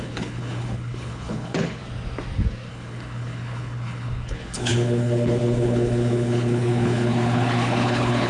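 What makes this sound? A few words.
TIG welder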